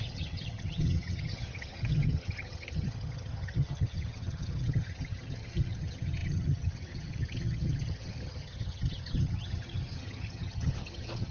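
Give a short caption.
Water trickling steadily.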